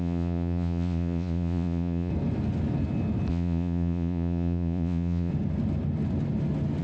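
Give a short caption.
Airliner turbofan engines at takeoff power heard from inside the cabin over the wing: a loud, steady engine sound with deep rumble through the takeoff roll and lift-off.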